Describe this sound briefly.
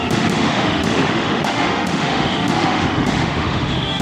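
Aerial fireworks going off.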